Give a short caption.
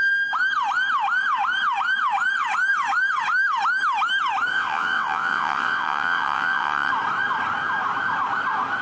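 Fire truck sirens: a slow falling wail.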